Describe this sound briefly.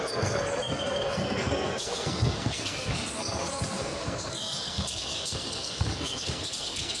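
Sounds of a basketball game on a hardwood court: a ball bouncing, short squeaks, and players' voices, continuing steadily.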